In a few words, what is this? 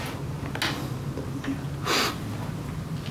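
room tone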